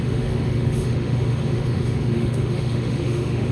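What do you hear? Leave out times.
Steady low mechanical hum.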